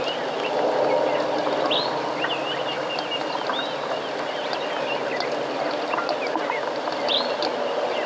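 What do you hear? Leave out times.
Steady rain falling on a watering hole, with birds calling in short, repeated chirps that rise and fall, and a few sharp taps of water.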